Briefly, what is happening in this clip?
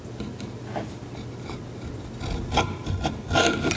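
Razor blade trimming a Turcite wear strip flush against the cast-iron edge of a lathe cross slide: a run of irregular scraping and rubbing strokes as the blade shaves the plastic strip.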